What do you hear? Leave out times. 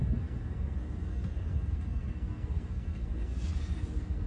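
Bilevel Amtrak Superliner passenger cars of a departing train rolling past, a steady low rumble of wheels on the rails.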